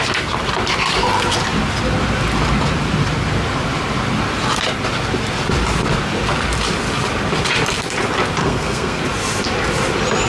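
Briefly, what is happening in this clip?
Hands handling a notebook covered in wrapping paper and the sheets of paper under it on a table: scattered paper rustles and light taps, with several sharper knocks as the notebook is stood on edge and set down.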